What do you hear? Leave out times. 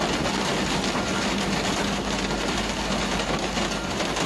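Rain on a car's windshield and roof heard from inside the cabin: a steady patter of many small, sharp drop clicks over the car's low, steady hum as it drives.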